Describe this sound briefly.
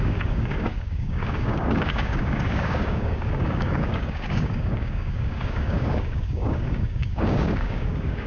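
Heavy wind buffeting on an action camera's microphone during a fast downhill mountain-bike run, a constant low rumble broken by frequent knocks and rattles from the bike over rough trail.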